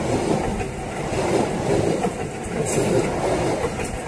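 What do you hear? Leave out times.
Lodaya passenger train's carriages passing at speed directly over a camera lying between the rails.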